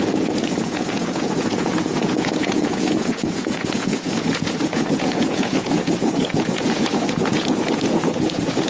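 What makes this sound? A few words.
crackling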